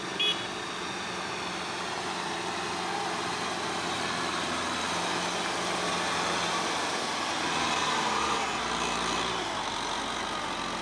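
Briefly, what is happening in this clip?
Kubota tractor's diesel engine running steadily under load as it pulls a rear rotary tiller through a flooded rice paddy, growing gradually louder.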